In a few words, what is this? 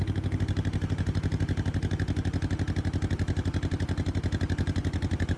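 tractor engine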